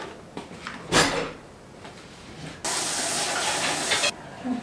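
Dishes clinking at a kitchen sink, with one loud clatter about a second in. About two and a half seconds in, the tap is turned on and water runs hard for about a second and a half, then cuts off suddenly.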